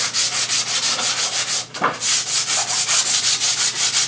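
Sheet of sandpaper rubbed by hand back and forth along a wooden board: quick, even scratchy strokes, several a second, with a short break about halfway.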